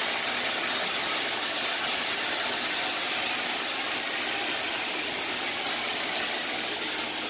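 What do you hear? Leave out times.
Carpet-cleaning extractor's vacuum running, a steady high hiss of air and water being pulled through a water claw and its long hose. Two short knocks sound in the latter part.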